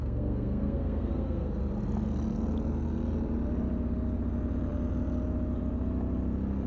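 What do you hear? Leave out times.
Can-Am Outlander 1000's V-twin engine running close by, revving up and down with the throttle over rough ground.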